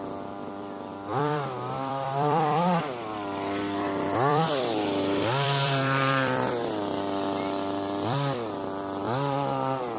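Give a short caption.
An RC buggy's small two-stroke nitro engine racing around a dirt track, its revs rising and falling again and again as the throttle is blipped through the corners.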